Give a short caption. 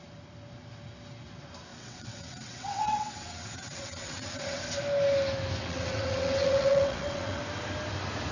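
Freight train hauled by a pair of E.652 electric locomotives running past.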